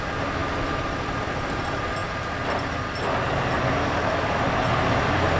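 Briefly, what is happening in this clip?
Scania R650's 16-litre V8 diesel running steadily while it drives the Copma 1150 loader crane's hydraulics.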